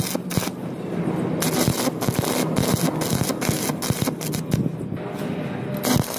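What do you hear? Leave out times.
Stick (shielded metal arc) welding: the electrode's arc crackling and spitting as a root weld is run into a joint of rusty square steel tubing. The crackle stops for a moment a few times.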